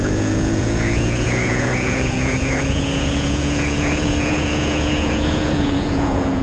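Dirt bike engine running steadily, its pitch slowly rising through the middle and easing off near the end, over a loud low rumble, with a wavering higher whine on top.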